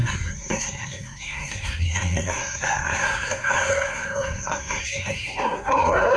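Roosters crowing in the background, faint at first, with one longer crow starting about five and a half seconds in that is louder than the rest. A few soft knocks from the bonsai pot being handled.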